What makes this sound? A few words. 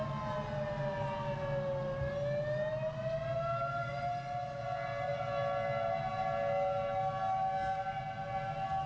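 tornado siren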